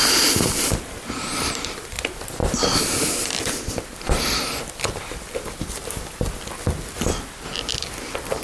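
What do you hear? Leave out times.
Hands working a rubber windscreen seal onto the glass of a classic Mini: intermittent rubbing and squeaking of rubber against glass, with a few sharp knocks.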